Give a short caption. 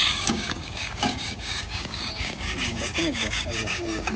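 Rough scraping on the road surface, many quick strokes in a row, like a rasp or saw.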